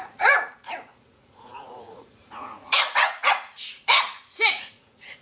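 Norwich Terrier barking and 'talking': a string of short, loud yelps and wavering, pitch-bending vocal calls, a dog demanding to be fed.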